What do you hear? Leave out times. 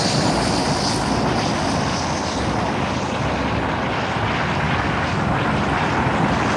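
British Airways Airbus A380's four Rolls-Royce Trent 900 jet engines on final approach. A steady rushing drone grows louder as the airliner closes in.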